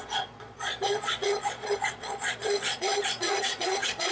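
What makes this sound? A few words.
rasp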